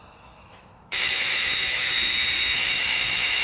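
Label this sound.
power tools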